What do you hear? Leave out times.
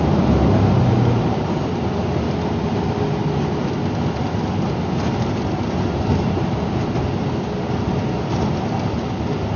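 Steady engine and road noise inside a 2012 Gillig Low Floor transit bus under way, the low engine note swelling a few times as the bus pulls and eases off.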